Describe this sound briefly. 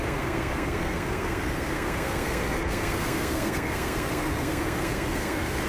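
Electric motor and propeller of an FPV model plane droning steadily under power, with a wavering mid-pitched whine over a heavy rush of wind noise, picked up by the plane's onboard camera microphone.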